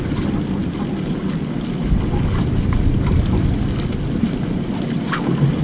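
Open-water ambience on a bass boat's bow: a steady low rumble of wind on the microphone and water against the hull, with a few faint clicks about four and a half seconds in.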